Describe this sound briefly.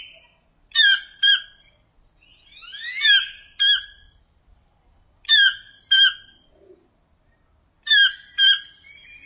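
Keel-billed toucan calling.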